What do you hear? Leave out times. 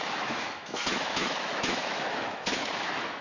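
Shotgun firing a rapid string of shots.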